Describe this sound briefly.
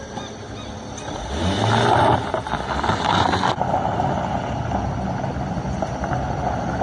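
A small Fiat hatchback drives past on a gravel road.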